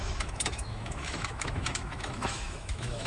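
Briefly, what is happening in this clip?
Scattered clicks and knocks of plastic and metal as the factory head unit and its cables are worked loose from the Mercedes E-Class dashboard.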